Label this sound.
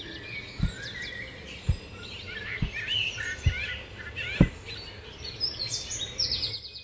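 birds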